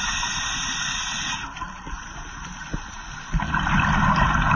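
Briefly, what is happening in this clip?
A scuba diver breathing through a regulator, heard from an underwater camera.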